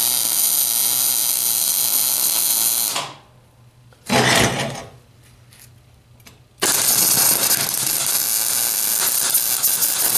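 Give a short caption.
Electric arc welding on galvanized scrap steel.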